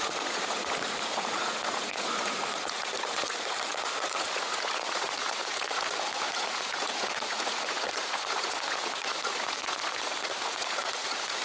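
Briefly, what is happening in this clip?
Heavy rain falling on a lake surface: a steady hiss with many sharp ticks of drops striking close by.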